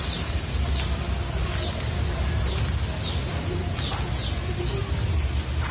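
Small birds chirping: short, high notes that slide downward, one or two a second. A low rumble runs underneath.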